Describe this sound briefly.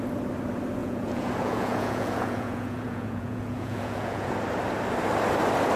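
Small waves breaking and washing up a sandy beach.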